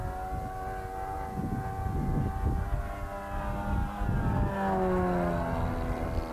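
Nitro-fuelled glow engine of a radio-controlled model airplane running steadily in flight, its pitch dropping as the plane passes close overhead about four and a half seconds in. Wind rumbles on the microphone.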